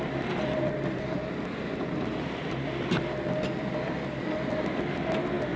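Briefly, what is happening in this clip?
Bobcat S185 skid-steer loader's diesel engine running steadily with a whine while it pushes dirt with its bucket.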